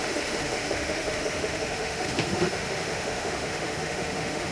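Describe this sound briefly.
PAZ-32053 bus's carburettored ZMZ V8 petrol engine idling steadily, heard through the open engine cover inside the cab.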